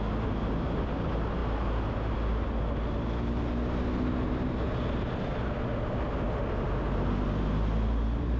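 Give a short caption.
Motorcycle at highway speed, its engine running steadily under heavy wind rush on the microphone, riding into a road tunnel among traffic. Inside the tunnel the engine pitch rises and falls a few times.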